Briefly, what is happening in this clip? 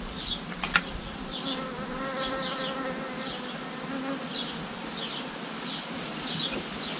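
Honeybees buzzing around an open hive, a hum that swells and fades, with a few sharp knocks as the hive is worked.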